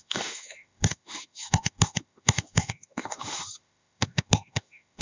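About a dozen sharp, irregular clicks and taps of computer keys, some in quick pairs, with faint rustling between them.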